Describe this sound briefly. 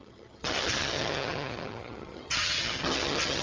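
Display fireworks going off in quick succession.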